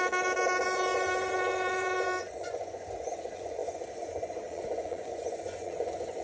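A model truck's horn sounding one steady note for about two and a half seconds, then cutting off, over the steady running of remote-control trucks.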